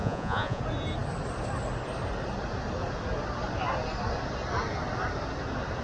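Beach-crowd chatter: scattered voices of nearby people come and go over a steady low rumble.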